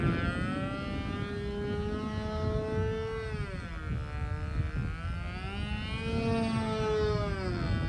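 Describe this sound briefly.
Model airplane's Evolution .36 two-stroke glow engine swinging an 11x4 propeller, buzzing as the plane flies overhead. Its pitch sweeps down and back up several times, over a low steady rumble.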